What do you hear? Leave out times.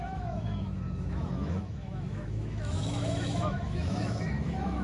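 Several small demolition-derby cars revving their engines hard, the pitch climbing and dropping again and again, with repeated crashes of metal bodies hitting each other. Crowd voices run underneath.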